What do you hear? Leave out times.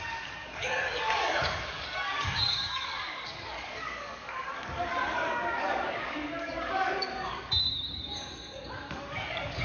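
Basketball game sounds in a large gym.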